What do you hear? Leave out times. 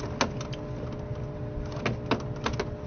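Irregular metallic clicks and taps of a hand wrench and loose metal parts being handled while the fan shroud bolts are loosened, over a steady low hum.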